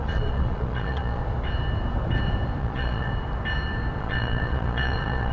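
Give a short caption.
NJ Transit commuter train approaching and pulling in with a steady low rumble.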